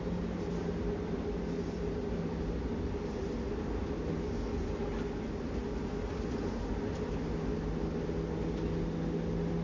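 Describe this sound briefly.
Turbocharged Mazda MX-5 four-cylinder engine pulling hard on track, heard from inside the cabin.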